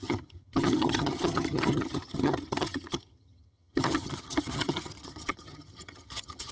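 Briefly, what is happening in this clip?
Dense crackling and scratching from handling inside a plastic bucket holding caught skinks.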